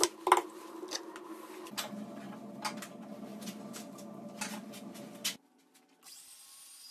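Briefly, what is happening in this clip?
A few sharp metal clicks and clunks as old car shock absorbers are handled.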